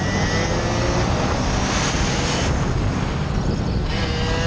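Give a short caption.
Honda Grom's single-cylinder four-stroke engine at race pace, revving up and down through the corners.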